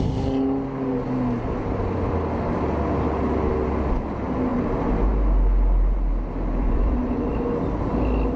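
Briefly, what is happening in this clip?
Stock twin-exit exhaust of a 2009 VW Golf Mk6 1.4 TSI turbo petrol with 7-speed DSG, heard at the tailpipes.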